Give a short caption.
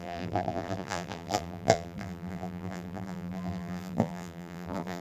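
Paintbrush stirring a wet cement-mortar and PVA-glue slurry in a small plastic tub: soft scraping and wet stirring, with scattered small clicks and knocks of the brush against the tub.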